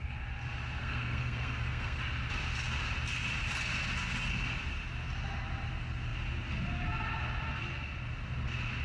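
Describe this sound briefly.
Ice hockey play close to the goal: skates scraping on the ice and sticks clacking, over a steady low hum.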